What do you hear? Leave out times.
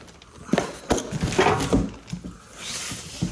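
Unboxing handling noise: cardboard boxes and plastic wrapping being pulled and set down on a concrete floor.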